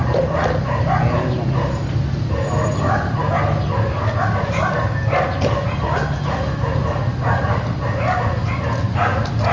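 Short animal calls repeating several times a second, overlapping one another, over a steady low hum.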